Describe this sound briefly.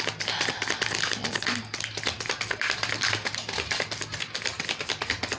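A deck of tarot cards being shuffled by hand.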